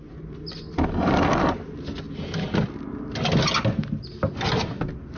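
The drawer of a small wooden nightstand is slid shut by hand: a rubbing slide, then a few sharp knocks as it bumps home.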